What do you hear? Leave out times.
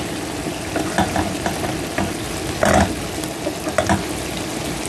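Chicken pieces simmering in a tomato-based masala sauce in a pan, a steady soft bubbling hiss with a few short sharp pops of bursting bubbles.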